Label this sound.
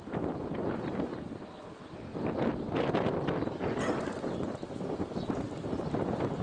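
ambient noise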